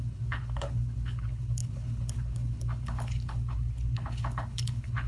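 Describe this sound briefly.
Scattered light clicks and taps of a small screwdriver and tiny screws on an opened iPod Touch as its screws go back in, over a steady low hum.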